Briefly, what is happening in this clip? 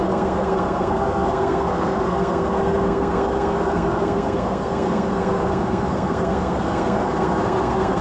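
AEC Regent III RT double-decker bus running along a street, heard from the upper deck: the diesel engine and driveline give a steady drone with a steady whine.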